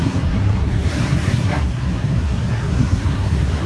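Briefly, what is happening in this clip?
A convoy of motorcycles, cruisers and sport bikes, riding past one after another, their engines making a continuous deep rumble.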